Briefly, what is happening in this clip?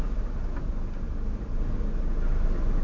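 Truck's diesel engine running at low revs, heard from inside the cab as the lorry rolls forward slowly and nearly stops: a steady low rumble.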